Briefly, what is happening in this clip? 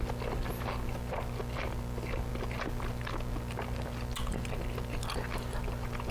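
A person chewing a mouthful of Chicago-style deep-dish pizza, heard as quiet, irregular mouth clicks and chewing sounds.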